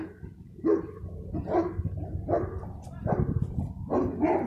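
A dog barking repeatedly, about one bark a second, the barks coming a little faster near the end.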